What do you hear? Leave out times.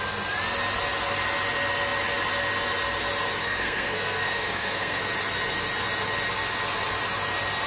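KitchenAid stand mixer running with its wire whisk beating an Italian meringue until it whips up stiff.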